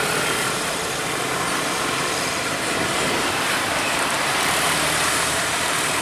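Road traffic passing: engines and tyre noise from cars, a motorcycle and a tour bus, with a deeper engine hum building in the second half.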